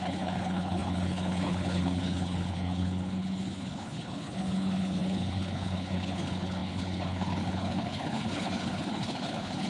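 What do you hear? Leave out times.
Kubota DC-70 rice combine harvester running while it harvests, a steady low engine drone over the clatter of its machinery.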